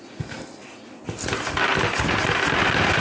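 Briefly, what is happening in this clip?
Chef's knife chopping raw chicken into tiny pieces on a wooden cutting board.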